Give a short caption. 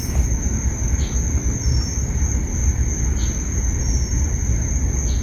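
Night insects trilling in a steady high-pitched drone.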